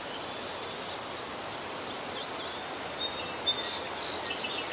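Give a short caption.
Outdoor nature ambience: a steady high insect whine over a soft hiss, with scattered short bird chirps.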